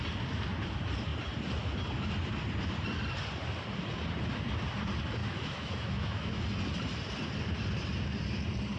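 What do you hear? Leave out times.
Freight train cars rolling past: a steady rumble and rush of wheels on rail.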